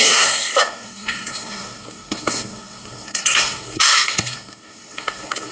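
Cutlery and dishes clinking in scattered sharp knocks and clicks, the loudest about three and a half and four seconds in. A loud cry glides down in pitch at the very start.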